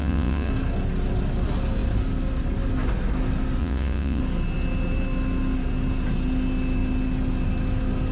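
Excavator's diesel engine running steadily under load while it digs, with a high steady whine joining in about three and a half seconds in and a few faint knocks.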